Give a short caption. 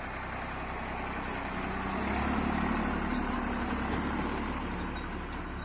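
Diesel farm tractor engines running as the tractors drive along.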